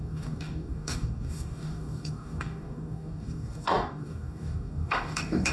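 Small scattered clicks and scrapes of a hand pick tool prying at an old crankshaft rear main seal, with a sharper click about three and a half seconds in, over a low steady hum.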